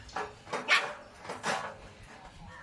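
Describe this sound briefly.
A flock of macaws squawking: many short calls from several birds, overlapping and coming at irregular intervals.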